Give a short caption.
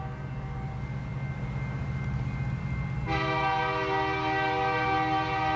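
Horn of an approaching train's diesel locomotive, sounding five long blasts one after another with short gaps between them. A low engine rumble runs underneath.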